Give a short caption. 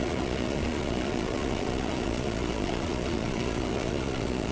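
Steady engine running and body rattle of a moving bus, heard from inside the passenger cabin.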